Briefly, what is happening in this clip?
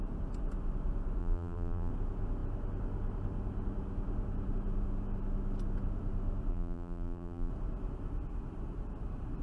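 Dacia Duster driving at about 60–70 km/h, heard from inside the cabin: a steady engine hum under tyre and road noise.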